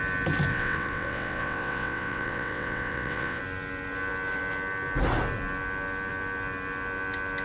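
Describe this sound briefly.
Hot air rework station running, a steady hum of several tones while it heats a MOSFET to desolder it from the board.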